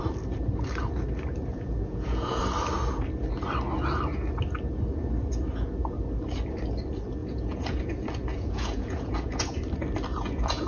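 A person chewing food close to the microphone, with many small wet mouth clicks scattered throughout.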